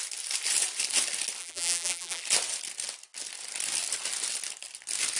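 Plastic packaging of diamond-painting drills crinkling and crackling as it is handled, in dense irregular bursts with a short pause about three seconds in.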